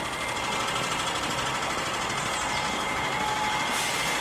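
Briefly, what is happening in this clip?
City bus running, heard from inside the cabin.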